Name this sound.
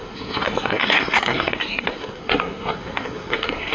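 foil pouch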